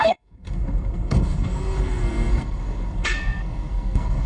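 Steady low rumble of street background noise, with one short high squeal about three seconds in.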